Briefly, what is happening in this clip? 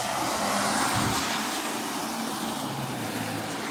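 Road traffic on a wet, flooded street: vehicle tyres hissing over the water-covered road under a low engine hum.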